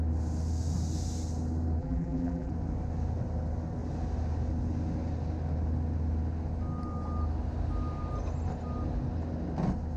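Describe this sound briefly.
Diesel engine of a skid steer loader running steadily close up under load.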